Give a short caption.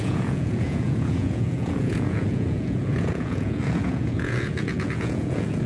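Several off-road dirt-bike engines running and revving as a pack of riders pulls away.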